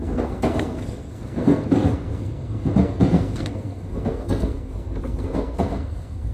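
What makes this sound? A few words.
train washroom water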